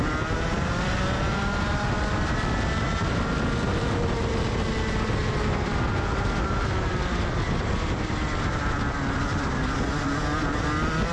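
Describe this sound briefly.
Rotax Senior 125 cc single-cylinder two-stroke kart engine at racing speed, loud and continuous. Its pitch climbs and drops over and over as the kart accelerates and slows around the circuit.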